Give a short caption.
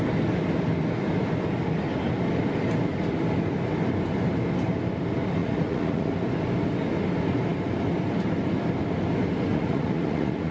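Airliner cabin noise in flight: the steady drone of the jet engines and air rushing past the fuselage, deep and unchanging.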